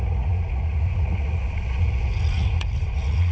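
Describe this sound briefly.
Boat motor running steadily as the boat pushes through a narrow cane-choked marsh ditch, with a few sharp swishes and knocks of cane against the boat.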